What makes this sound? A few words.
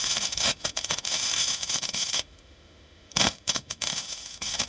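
MIG welder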